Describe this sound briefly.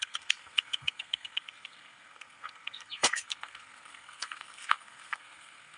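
Light clicks and taps of bamboo sticks being handled and set into a small stick trap.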